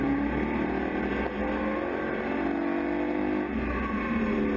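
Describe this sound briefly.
Race truck engine heard from inside the cab at racing speed, its revs repeatedly climbing and falling, over a constant low rumble.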